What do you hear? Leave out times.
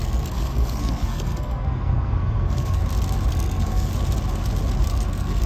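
Steady drive noise heard inside a vehicle on a wet freeway in heavy rain: low engine and tyre rumble mixed with the hiss of rain and road spray.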